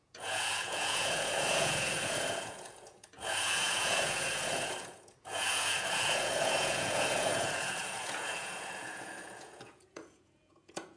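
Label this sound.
sewing machine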